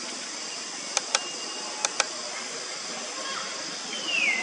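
Outdoor ambience with a steady insect buzz. Four sharp clicks come in two quick pairs, and near the end a single whistle-like call slides down in pitch and then holds.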